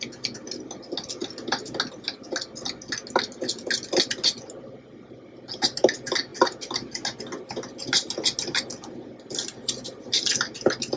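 Metal spoon stirring a thick powdered-sugar glaze in a measuring cup: a quick, uneven run of small clicks and scrapes against the cup, pausing briefly about halfway through.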